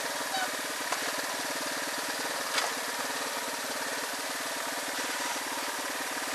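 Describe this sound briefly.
Motorcycle engine running steadily while riding a rough dirt track.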